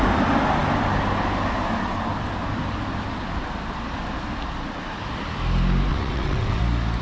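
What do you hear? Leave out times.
Road traffic.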